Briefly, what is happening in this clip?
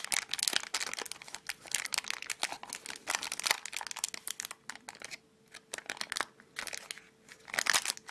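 Crinkling and tearing of packaging being handled and pulled open by hands, in irregular crackly bursts with short pauses between them.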